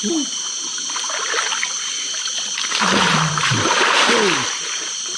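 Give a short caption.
Several short, low calls, each falling steeply in pitch, over a steady high-pitched drone.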